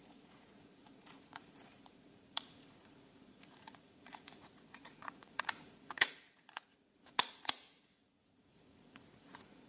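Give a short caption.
Hard plastic phone case and belt-clip holster being handled.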